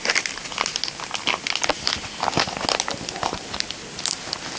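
Packaging of a thin mailing envelope being crinkled and handled open by hand, a run of short, irregular crackles.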